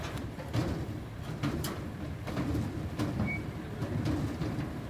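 Mini excavator's diesel engine running while its steel tracks clank and grind across a lorry's steel deck, with irregular metallic knocks over the steady engine.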